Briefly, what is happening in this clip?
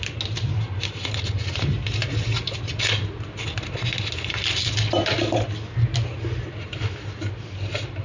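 Folded paper packets rustling and crinkling as they are picked out of a glass bowl and unwrapped, with a few sharp clinks of hard items against the glass.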